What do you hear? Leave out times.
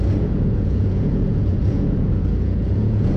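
Polaris Ranger UTV engine on a cold start.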